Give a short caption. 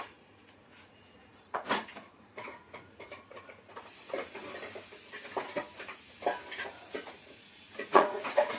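Spoons and kitchen vessels clinking and knocking in scattered clusters while ingredients for a tempering are measured into a pan.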